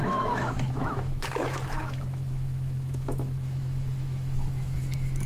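Steady low hum from a bass boat's electric motor, with a brief louder noise about one and a half seconds in.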